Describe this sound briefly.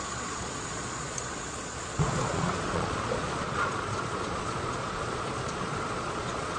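Scuba diver breathing through a regulator underwater, over a steady background hiss.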